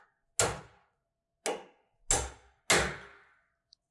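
A hammer striking a freshly hardened and tempered steel chisel that is driven into a piece of 1/8-inch mild steel held in a bench vise. There are four metallic blows in about two and a half seconds, each ringing briefly, the last two loudest.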